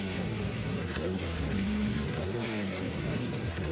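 Turbocharged six-cylinder engine of the engine-swapped Honda S2000 idling, with a few short throttle blips that lift the revs and let them fall back. The largest blip comes about two and a half seconds in.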